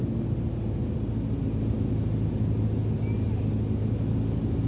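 Cessna 172's piston engine and propeller droning steadily in cruise, heard from inside the cabin.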